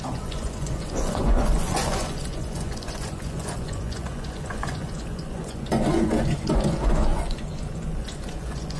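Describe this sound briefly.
Spinach and potato pakoras deep-frying in hot oil: a steady sizzle.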